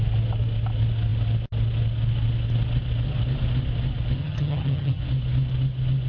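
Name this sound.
engine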